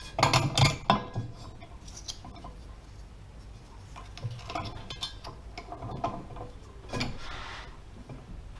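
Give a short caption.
A four-jaw lathe chuck being tightened onto an aluminium alloy wheel rim with a T-handle chuck key: irregular metallic clinks, knocks and scrapes from the key, the jaws and the copper pads against the rim.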